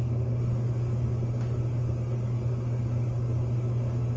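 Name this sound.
hum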